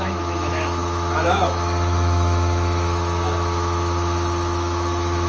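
A steady low hum with a stack of even overtones, unchanging throughout, with a few faint murmured words under it.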